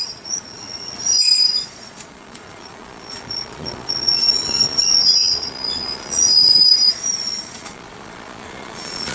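Steel wheels of a slow-moving freight train squealing, as the DD56 diesel locomotive pushes its limestone hopper wagons along the track. The high thin squeal comes in several loud spells over a low rumble.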